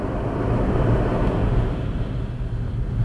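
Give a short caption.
Car driving on a wet road in rain, heard from inside the cabin: a steady low road and engine rumble as it gathers speed.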